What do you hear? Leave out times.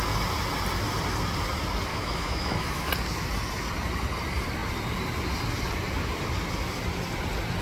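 City transit buses driving past one after another, engine and tyre noise over a steady low rumble.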